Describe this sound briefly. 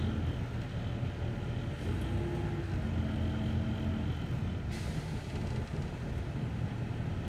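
Cabin noise inside a moving Greyhound coach: a steady low engine and road rumble, with a faint higher whine that comes and goes.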